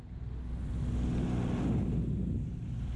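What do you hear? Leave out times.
P-40 Warhawk's V12 engine and propeller droning steadily in flight, heard from inside the cockpit with the rush of air over the canopy. Its pitch shifts a few times. The engine runs on through an oil leak that the pilot puts down to probably just a loose oil cap.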